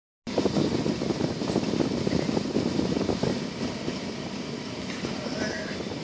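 Irregular low rumble and rattle inside a pickup truck's cab. It starts abruptly after a short silence and eases off over the next few seconds.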